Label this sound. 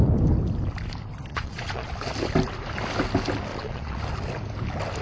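wading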